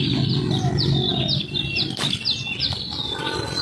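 Small birds chirping over and over, short falling chirps about three a second. A low steady hum stops about one and a half seconds in, and there is one sharp click about two seconds in.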